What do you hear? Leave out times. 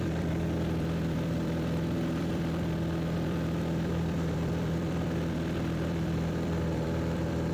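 Single-engine light airplane's piston engine and propeller running steadily in flight, heard from inside the cockpit.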